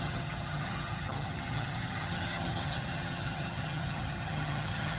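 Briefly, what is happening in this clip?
Komatsu D20A crawler bulldozer's diesel engine running steadily as the dozer pushes soil.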